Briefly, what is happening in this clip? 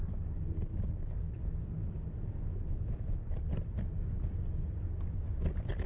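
Small wheels of an electric kick scooter rolling over brick pavers: a steady low rumble broken by many sharp clattering knocks as it runs over joints and metal drain grates.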